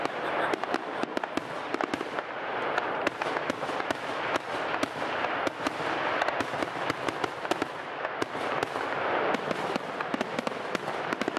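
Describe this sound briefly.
Aerial fireworks display: a dense, unbroken barrage of shell bursts and crackling, with many pops overlapping each other.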